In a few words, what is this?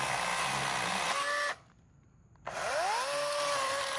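chainsaw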